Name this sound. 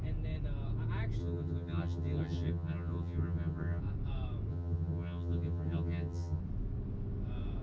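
car engine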